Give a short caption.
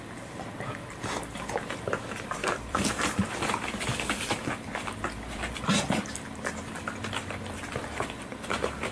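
A cat chewing grilled saury, an irregular run of small crunches and wet clicks from the fish and its bones.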